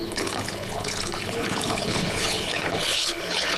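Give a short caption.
Metal spoon stirring and clinking in a steel pan of onions in water, with splashing.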